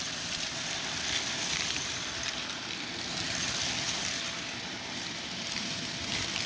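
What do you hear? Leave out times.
Shark Navigator upright vacuum running steadily with its brushroll, with a constant motor whine and crackling and rattling as it sucks up sand, beads, buttons and other small debris from carpet.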